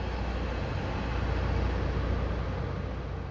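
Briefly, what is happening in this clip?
Loram rail grinder train approaching.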